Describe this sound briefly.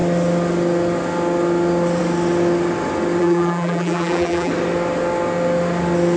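Hydraulic scrap metal baler's power unit, an electric motor driving the hydraulic pump, running with a steady hum.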